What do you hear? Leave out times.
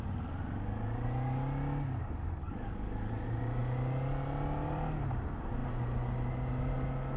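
Kawasaki Z400's 399 cc parallel-twin engine running at a steady cruise.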